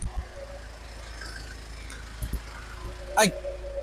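A light truck's engine idling with a low steady hum, with a few dull knocks around the cab and a brief voice near the end.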